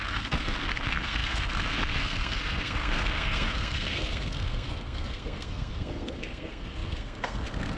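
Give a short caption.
Wind buffeting the microphone on a moving bike: a loud, rumbling rush that swells and eases.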